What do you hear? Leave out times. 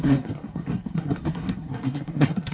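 Light, irregular clicks and ticks of small metal parts as a wheel nut is worked by hand onto the axle of a 1/14-scale RC trailer's aluminium wheel, over a steady low hum.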